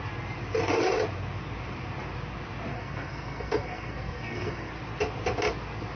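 Plastic frame and side clips of an LED TV panel snapping loose as the edge is pried open: a short crunching scrape about half a second in, a sharp click near the middle, and three quick clicks near the end.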